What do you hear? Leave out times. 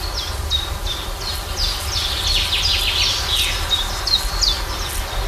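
Countryside ambience.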